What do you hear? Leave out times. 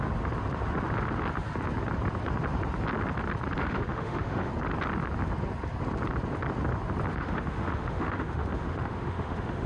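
Wind rushing over the microphone in the open cockpit of a V8 TVR on the move, with the engine and road noise running steadily beneath it.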